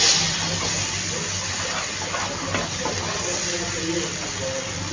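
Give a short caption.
Onion-tomato masala sizzling in a non-stick pan while a spatula stirs and scrapes through it, with small clicks of the spatula on the pan. The spices are being fried (bhuna) with a splash of water so they don't burn.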